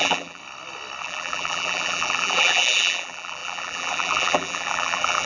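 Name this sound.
electric motor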